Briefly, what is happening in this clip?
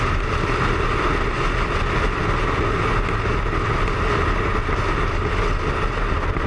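Triumph Speed Triple's three-cylinder engine heard on board at road speed under loud wind rush.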